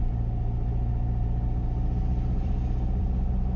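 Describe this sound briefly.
1973 VW SP2's air-cooled flat-four with dual 40 carburettors and stainless exhaust, heard from inside the cabin while driving, running steadily under light throttle with small rises and falls in pitch.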